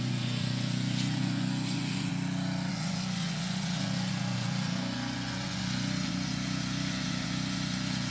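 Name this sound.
lawn aerator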